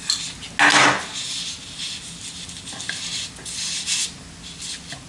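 Rustling and rubbing as a fabric headband is pulled on over hair by hand, loudest in one short burst about a second in, with softer rustles later.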